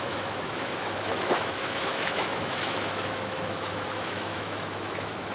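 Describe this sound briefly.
Surf and powerboat wakes washing, with wind on the microphone and the steady low drone of passing powerboat engines; a few brief knocks stand out.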